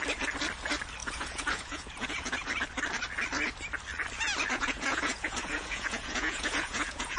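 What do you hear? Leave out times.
A flock of ducks quacking without a break, many short calls overlapping one another.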